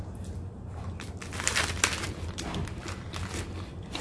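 Plastic wrapper of a Britannia Bourbon biscuit packet crinkling as it is handled, in several short rustles, the loudest about one and a half seconds in and another near the end.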